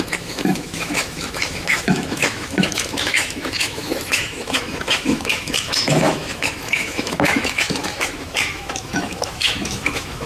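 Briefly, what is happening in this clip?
Close-up eating sounds.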